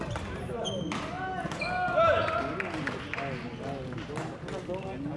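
Badminton doubles rally: sharp cracks of rackets striking the shuttlecock and short squeaks of shoes on the wooden court, with voices in the background. The loudest moment comes about two seconds in.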